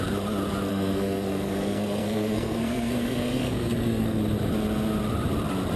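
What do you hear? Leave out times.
Aixro XR50 rotary kart engine at racing speed, heard onboard: the revs climb along the straights and drop sharply several times as the driver lifts for the corners.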